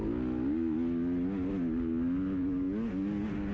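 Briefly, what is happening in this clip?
Dirt bike engine ridden hard.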